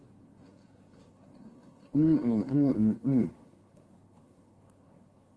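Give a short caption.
A man chewing a mouthful of barbecue rib sandwich.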